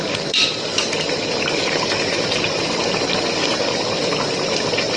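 Chicken curry simmering in a metal pot while it is stirred with a slotted spatula: the spatula knocks against the pot at the start and again about half a second in, then a steady bubbling simmer with light stirring.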